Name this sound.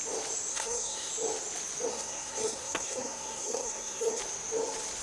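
howler monkey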